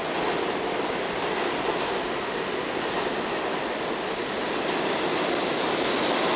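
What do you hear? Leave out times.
New York City subway train running through an underground station: a loud, steady rumble and rattle of steel wheels on the rails.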